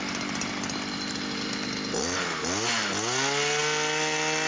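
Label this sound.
brush cutter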